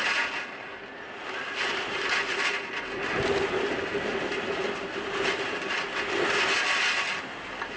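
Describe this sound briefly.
Typhoon wind and driving rain.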